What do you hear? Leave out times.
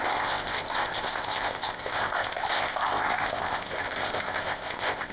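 Crinkly plastic wrappers of individually wrapped cookie packs rustling and crackling as hands handle them.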